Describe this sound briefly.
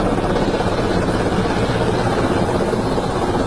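Helicopter flying low close by, its rotor beating loudly and steadily.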